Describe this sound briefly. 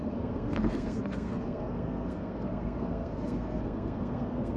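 Steady car cabin noise.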